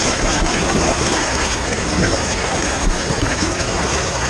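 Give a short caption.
River water running over rocks, a steady rushing, with a few light knocks.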